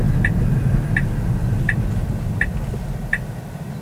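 Car's turn-signal indicator ticking steadily, about one tick every 0.7 seconds, over low road rumble inside the cabin that fades as the car slows for the stop sign.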